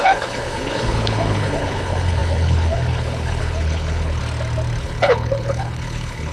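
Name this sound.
vehicle ride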